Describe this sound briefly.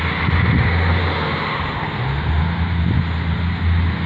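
Summer-night insect chorus of crickets and katydids.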